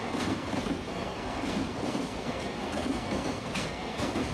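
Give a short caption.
JR Freight EF210 electric locomotive and its long train of container wagons passing at speed: a loud, steady rumble of wheels on rail with a regular clickety-clack from the wheelsets over the rail joints.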